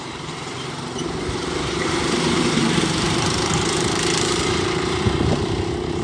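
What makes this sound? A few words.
go-kart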